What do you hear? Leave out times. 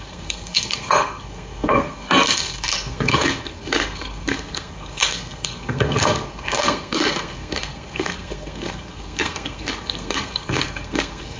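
Eating with the hands at a table: irregular clicks and clinks of fingers, food and bone against a plate, with chewing.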